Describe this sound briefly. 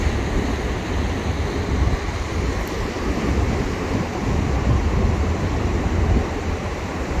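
Ocean surf washing on a beach, with wind buffeting the microphone as a low rumble.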